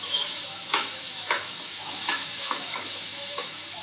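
A long metal ladle stirring and scraping through a large metal pot of qorma base: browned onions and softening tomatoes in masala. It clacks sharply against the pot about five times, loudest about a second in, over a steady sizzle.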